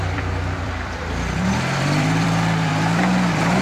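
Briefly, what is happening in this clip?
Off-road trial vehicle's engine working under load, revving up and dropping back again and again as it climbs over rough ground.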